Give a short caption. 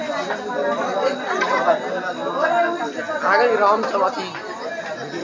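A group of people talking at once in continuous, overlapping chatter, with no single voice standing out.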